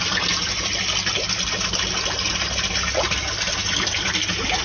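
Steady rush of water pouring into a koi pond, with light splashing from koi feeding at the surface.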